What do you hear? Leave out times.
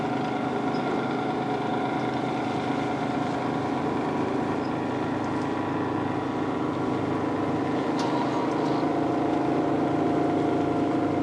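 Boat engine running steadily with an even, pitched drone.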